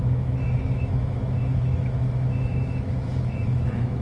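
Mobile crane's engine running steadily, heard from inside the cab, with a high warning beeper sounding about once a second.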